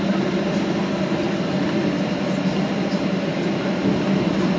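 Steady cabin noise of a Boeing 737-800 taxiing, heard from inside the cabin: the CFM56 engines at idle give an even low hum over a constant hiss.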